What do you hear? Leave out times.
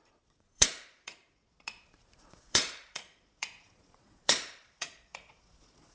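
Blacksmith's hand hammer striking a hot chisel held on a red-hot steel horseshoe over a cut plate on the anvil, cutting mane marks.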